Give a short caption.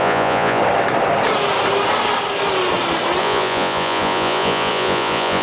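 Steam-powered sawmill running, loud and continuous.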